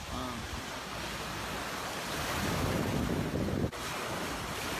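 Small waves washing up onto a pebble beach, with wind rumbling on the microphone. The sound breaks off for an instant about four seconds in.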